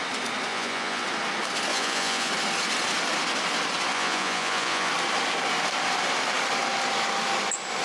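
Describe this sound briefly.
Passenger train coaches rolling past at close range: the steady noise of steel wheels running on the rails.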